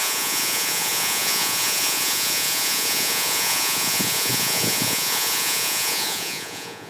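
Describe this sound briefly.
Motorized spindle attachment on a metal lathe machining a fluted steel cutter, running with a steady high whine.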